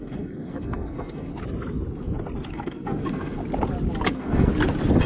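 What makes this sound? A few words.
wind noise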